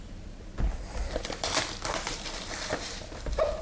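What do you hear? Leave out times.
Foil-wrapped trading card packs crinkling as they are handled in and pulled from a cardboard hobby box.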